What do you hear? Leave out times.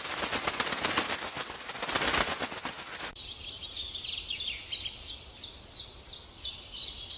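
Bird chirps.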